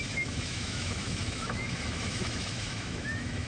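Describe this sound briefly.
A vehicle's engine running with a steady low rumble, heard from inside the cab, with a few faint short chirps scattered through it.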